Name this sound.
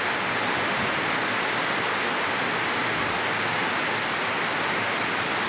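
rain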